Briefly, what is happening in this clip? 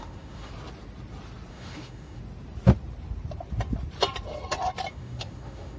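Camp cooking gear being handled and set down: scattered sharp knocks and clicks.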